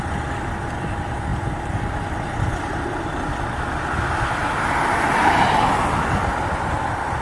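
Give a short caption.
Fire engine's diesel engine rumbling steadily.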